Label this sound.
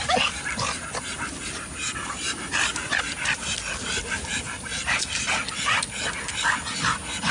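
dog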